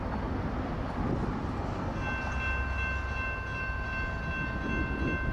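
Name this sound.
crossing bell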